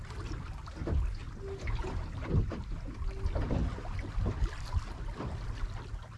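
Wind buffeting the microphone and sea water slapping and sloshing against a small boat's hull, with scattered knocks. Near the end the sound cuts out suddenly and a loud, clear hooting tone begins.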